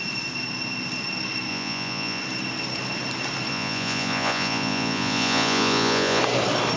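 A motor vehicle's engine hum, growing louder to a peak about five and a half seconds in and then easing slightly. A steady high-pitched whine sounds throughout.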